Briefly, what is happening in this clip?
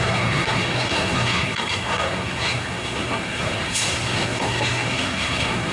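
Metal spoon scraping and clinking against an aluminium pot as grilled pork salad is tossed with its seasoning.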